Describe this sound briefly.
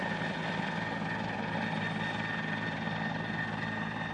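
Bell 412 four-bladed, twin-engine utility helicopter in flight: rotor and turbine noise, loud and steady, with a held high whine.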